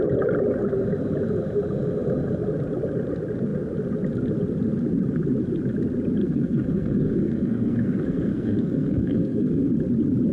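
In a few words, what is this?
underwater ambience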